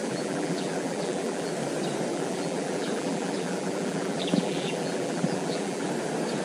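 Steady rush of fast-flowing stream water, with a few faint clicks about four and a half seconds in.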